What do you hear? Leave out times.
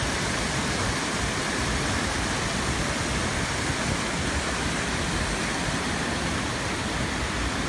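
Mountain creek rushing and splashing over granite boulders in small cascades.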